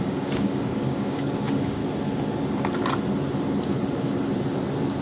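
Light, scattered clicks and taps from a small plastic camera and its packaging being handled, with the clearest click about two and a half seconds in, over a steady low hum.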